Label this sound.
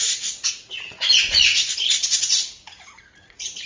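budgie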